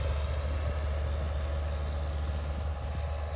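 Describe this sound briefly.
Caterpillar compact track loader's diesel engine running steadily with a steady whine, while the machine moves sandbags and drives off over dirt.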